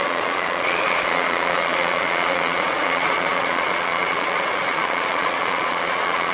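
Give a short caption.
Diesel-locomotive-hauled train pulling past and away: the diesel engine runs with a steady whine over the rumble, and the sound fades gradually as the train draws off.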